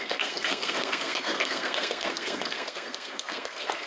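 Audience applauding, many hands clapping in dense, irregular overlapping claps.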